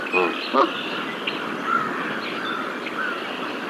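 Canada goose giving two short honks in the first second, the second louder: agitated calls at a bald eagle perched near the nest. Faint high chirps follow.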